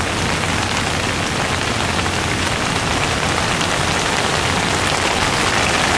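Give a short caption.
Steady heavy downpour of rain: an even hiss of falling rain with individual drops ticking close by.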